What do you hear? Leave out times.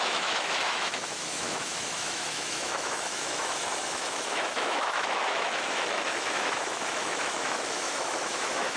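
Steady wind rush on the microphone of a vehicle travelling at highway speed, with engine and road noise from the motorcycles riding alongside mixed in.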